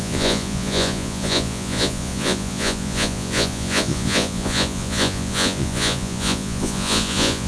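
Slicker brush drawn through a Chow Chow's thick double coat in quick repeated strokes, about three a second. A brief thump comes right at the start.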